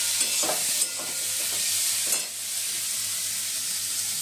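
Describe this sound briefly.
Moong dal stuffing sizzling in oil in a non-stick kadhai while a metal spatula stirs and scrapes it in a series of short strokes.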